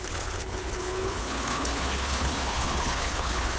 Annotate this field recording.
rain drops on plastic roof + street noise